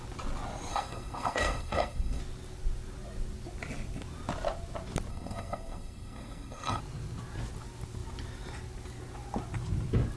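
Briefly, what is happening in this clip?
A small cardboard box of bandages being handled and knocked about by a baby, giving scattered light taps and rattles.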